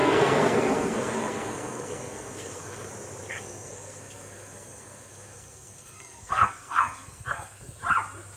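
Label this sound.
puppy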